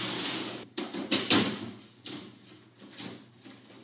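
A large DLP rear-projection TV laid down on a concrete floor: its cabinet scrapes for about a second, then several loud knocks and clunks as it comes to rest flat, with a few smaller knocks after.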